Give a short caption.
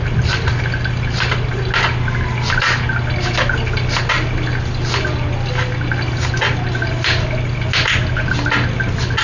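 Kitchen knife slicing unripe Indian mango into strips, the blade tapping sharply on a plastic cutting board at irregular intervals, about a dozen taps. A steady low hum runs underneath.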